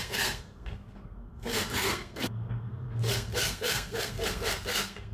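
Cordless drill driving screws through a subwoofer's metal trim ring into the MDF enclosure, in short runs of repeated grinding bursts. There is one sharp click near the middle.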